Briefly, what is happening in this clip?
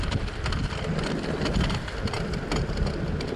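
Bicycle in motion: tyre noise on the road with frequent small clicks and rattles from the bike, over a fluctuating low rumble.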